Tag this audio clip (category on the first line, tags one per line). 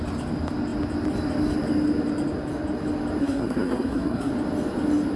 Sound effects > Vehicles
city-center
tram
transport